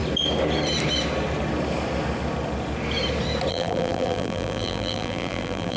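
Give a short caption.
A flock of plumed whistling ducks giving short, high whistling calls in scattered clusters. A few sharp clicks come through as well.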